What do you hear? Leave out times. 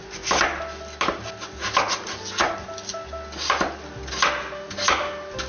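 Chef's knife chopping raw peeled potatoes on a wooden cutting board.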